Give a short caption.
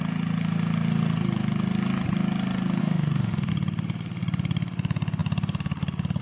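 Small engine of a Merry Tiller converted into a garden tractor, running steadily, its pitch rising and falling a little.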